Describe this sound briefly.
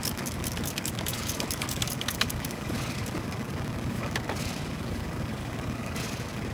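Hand ratchet clicking rapidly and steadily as a bolt is backed out, over a steady low rumble.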